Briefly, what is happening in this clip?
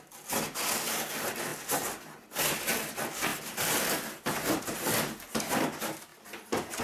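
Extrema Ratio Task C knife sawing through thick corrugated cardboard with its serrated edge: repeated rasping back-and-forth strokes, broken by a few short pauses.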